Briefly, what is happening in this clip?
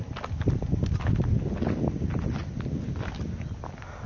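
Footsteps on dry, crusted desert sand as someone walks around with a handheld camera. The steps come irregularly over a low background rumble.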